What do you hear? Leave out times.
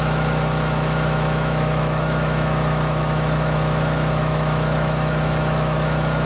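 A Champion 9000-watt dual-fuel portable generator with a 420cc single-cylinder engine runs steadily and fairly loud, freshly started and under no load.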